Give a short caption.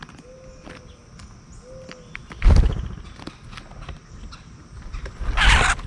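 Birds coming and going at a tray feeder of in-shell peanuts: about five loud flutters and knocks close to the microphone as they land, flap and take peanuts. Under them runs a steady high insect drone, with a few faint bird chirps.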